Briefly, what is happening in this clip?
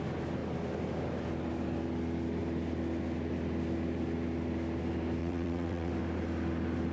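Steady drone of a 1974 Cessna 177B Cardinal's four-cylinder Lycoming O-360 engine and propeller in flight, heard inside the cabin, with a constant hiss of air noise under it.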